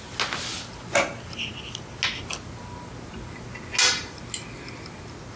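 Several sharp clicks and knocks at irregular intervals, like small objects being handled; the loudest comes a little past three and a half seconds in.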